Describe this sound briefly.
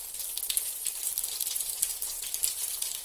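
Gentle steady rain: a dense, even hiss of falling drops, sprinkled with many small individual drop ticks, with no thunder.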